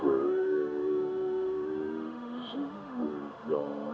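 A person's voice singing or humming wordless notes: one long held note of about two seconds, then several short notes that bend in pitch.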